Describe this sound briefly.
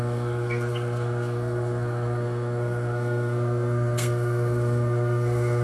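Electric potter's wheel motor running with a steady hum while clay is thrown on the spinning wheel head.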